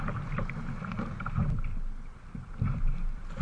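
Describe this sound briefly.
Water rushing and splashing along a surf kayak's hull as it is paddled through the waves, heard from the bow deck.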